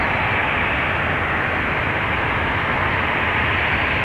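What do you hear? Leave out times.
Boeing 787-8 airliner's twin turbofan engines at takeoff power: a steady rushing jet noise that swells slowly as the plane rolls down the runway and climbs away.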